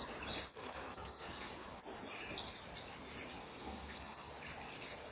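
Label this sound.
bird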